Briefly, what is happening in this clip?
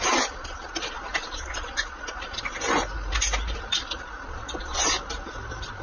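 A person eating glass noodles: several short, wet slurps with mouth smacks between them.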